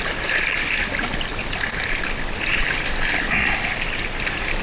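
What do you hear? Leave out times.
Sea water splashing and slapping against the side of a kayak in short, irregular bursts, churned by a hooked blue shark held on the leader alongside.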